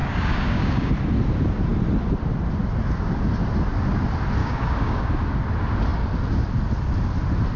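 Steady road noise from a car driving: a continuous low rumble with a hiss of wind.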